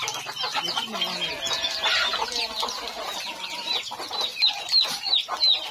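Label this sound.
chicken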